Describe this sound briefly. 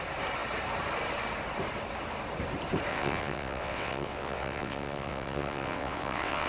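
Steady engine and road noise inside a moving city bus.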